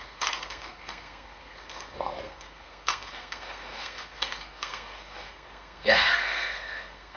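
Scattered light clicks and taps of hands handling a lightweight aluminium camera tripod, with a longer rustling swish about five and a half seconds in and a pair of sharp clicks shortly after.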